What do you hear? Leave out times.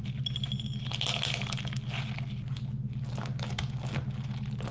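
Clear slime packed with plastic beads being squeezed and pressed by hand, crackling and crunching with many small clicks and a few louder squishes.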